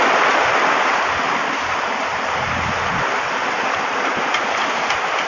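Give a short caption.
Steady rush of water along the hull of a sailing boat under way in choppy sea, mixed with wind.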